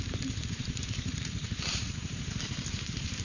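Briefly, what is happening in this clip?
Fish grilling on bamboo skewers over charcoal embers, with faint sizzling and a few small crackles, over a steady low rumble.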